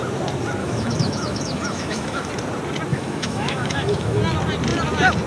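Open-air ambience at a soccer field: distant shouts and calls from the game, a run of short high bird chirps, and two sharp knocks just after the start.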